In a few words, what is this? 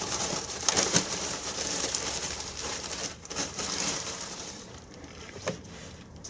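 plastic bag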